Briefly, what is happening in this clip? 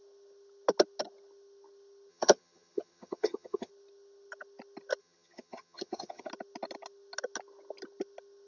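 Computer keyboard typing and mouse clicks in irregular bursts.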